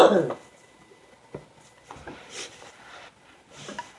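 A loud cough trailing off about half a second in, then faint rustling and a couple of light clicks as a book is slid into the fabric pocket of a zippered binder.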